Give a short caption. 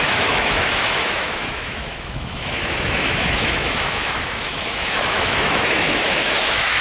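Small lake waves breaking and washing up a pebble-and-sand shore.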